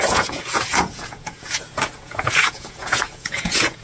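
Sheets of printed paper rustling in the hands as a quilt pattern is shuffled and held up, with a few sharp crinkles.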